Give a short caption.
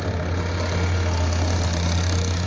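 Bobcat T450 compact track loader's diesel engine running steadily as the machine drives on gravel, with a thin steady whine above the engine hum.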